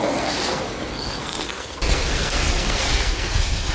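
Tall grass and reeds rustling as a person pushes through them. About halfway a low wind rumble on the microphone comes in suddenly.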